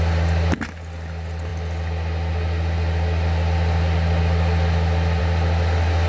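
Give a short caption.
Bobcat skid-steer loader's engine running steadily while the loader works its raised bucket against a brick wall.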